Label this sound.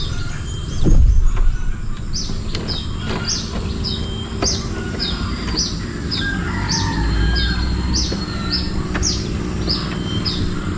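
bird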